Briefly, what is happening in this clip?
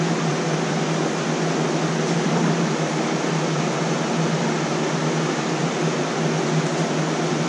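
Steady whir of a cooling fan with a constant low hum.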